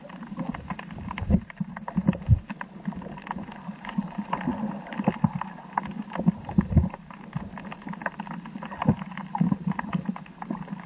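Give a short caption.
Underwater sound picked up by a camera in a waterproof housing: muffled, with scattered clicks and crackles over a low steady hum.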